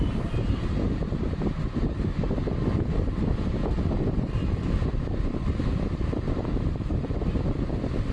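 Multi-needle computerized embroidery machine running and stitching: a loud, steady, fast clatter.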